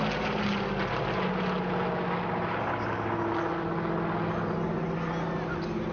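Douglas DC-6 flying overhead, its four Pratt & Whitney R-2800 radial engines droning steadily, a layered hum of several engine tones that shift slightly in pitch.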